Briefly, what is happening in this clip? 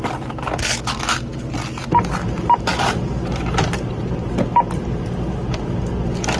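Checkout barcode scanner beeping as items are scanned: about a dozen short, single-pitch beeps at irregular intervals, amid the clatter and rustle of items being handled and bagged.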